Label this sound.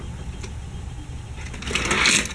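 plastic rattle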